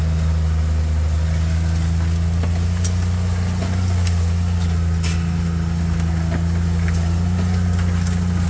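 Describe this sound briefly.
Side-by-side UTV engine running under light load as it crawls along a leaf-covered trail, heard from the driver's seat.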